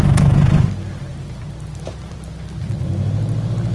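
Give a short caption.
Cabin noise of a Subaru Forester XT crawling over a rocky trail: a low rumble from its turbocharged flat-four engine and tyres, with sharp knocks over the stones.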